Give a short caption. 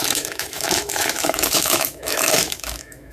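Foil Yu-Gi-Oh booster pack wrapper crinkling and tearing as it is pulled open by hand.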